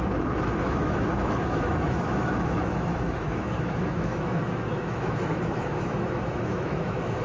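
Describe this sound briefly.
Beijing Subway Line 10 train running underground between stations, heard from inside the car: a steady rumble of wheels and traction equipment.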